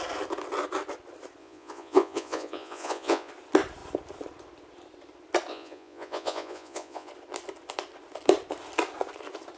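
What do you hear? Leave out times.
Clear packing tape on a cardboard box being slit with a knife and pulled, crinkling and tearing, with cardboard rustling and knocking under the hands.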